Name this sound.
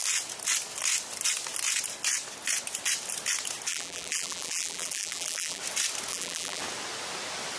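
salt crushing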